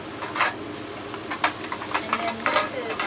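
Thin plastic bag crinkling and rustling as artificial flowers are pulled out of it: a run of short, irregular crackles, busiest in the second half.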